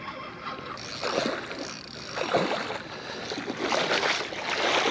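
A hooked striped bass thrashing and splashing at the water's surface as it is brought in on the line, in several surges, the longest about four seconds in.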